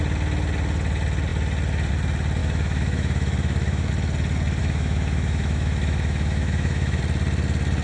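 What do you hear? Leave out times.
Kubota compact tractor's diesel engine running steadily.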